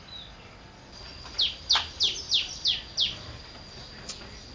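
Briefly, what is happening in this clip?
Wire whisk clicking rapidly against the sides of a stainless steel saucepan, whisking egg yolks, sugar and cornstarch into a custard base, in several spells.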